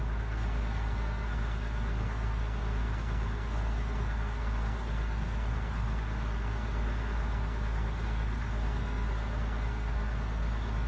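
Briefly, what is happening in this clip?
Mack R600 truck's diesel engine idling steadily, heard from inside the cab.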